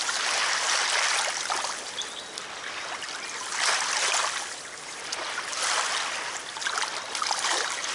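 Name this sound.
wading footsteps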